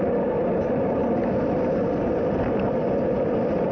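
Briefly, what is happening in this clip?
Steady rushing road and wind noise from riding along a highway shoulder, wind on the microphone.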